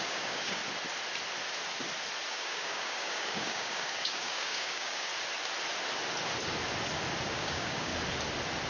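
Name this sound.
rain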